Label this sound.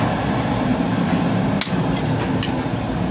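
blacksmith hammer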